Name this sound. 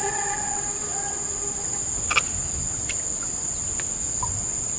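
insects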